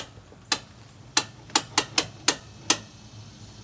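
A run of about nine short, sharp clicks at uneven intervals, coming faster toward the end and stopping a little after two and a half seconds in.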